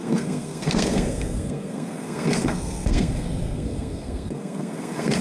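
Mountain bike tyres rolling over a dirt trail, with three pairs of sharp thumps about half a second apart as the bike's front and then rear wheel strike the root and the ground during a bump jump.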